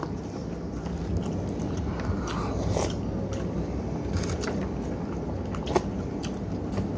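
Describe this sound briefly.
A spoon clicking and scraping against a plate now and then while eating rice, with chewing in between.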